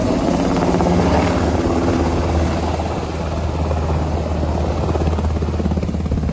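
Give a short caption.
CAL FIRE Sikorsky S-70i Firehawk helicopter flying in and hovering low over a water pond, with its rotors and turbines running loud and steady.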